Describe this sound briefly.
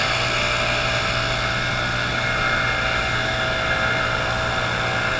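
A faint, steady mechanical hum and whir, like a distant motor running, holding several fixed tones from a low hum up to a high whine.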